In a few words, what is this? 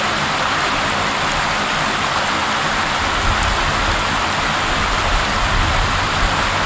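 river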